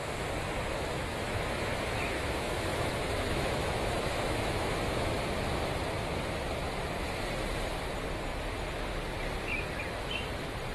石城服務區, 宜蘭縣頭城鎮 - On the coast
On the coast, Sound of the waves, Birdsong, Traffic Sound, Very hot weather
Sony PCM D50+ Soundman OKM II